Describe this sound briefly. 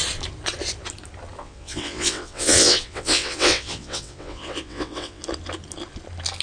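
Close-miked chewing and mouth sounds of a person eating rice and masala egg curry by hand: many small wet clicks and crunches.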